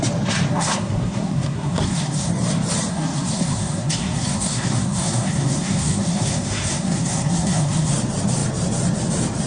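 A hand sweeping flour across a wooden pastry board, then a wooden rolling pin rolling out pie-crust dough on the board: soft, even rubbing with faint light clicks.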